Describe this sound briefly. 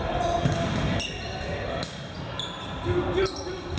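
A volleyball smacking repeatedly on hands and the hardwood floor of a gym during serve and rally, as a run of sharp, echoing hits, with players calling out over them.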